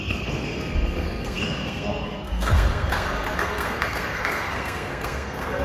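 Badminton play echoing in a large sports hall: court shoes squeak twice on the floor and there are a couple of thuds, with voices calling out in the second half.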